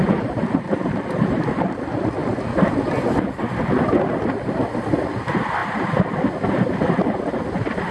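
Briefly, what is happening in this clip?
Wind rushing over the microphone of a camera riding on a road bike at about 25 mph.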